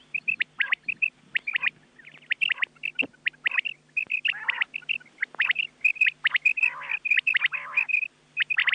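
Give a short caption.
Recorded rain quail calls of the kind played as a hunting lure.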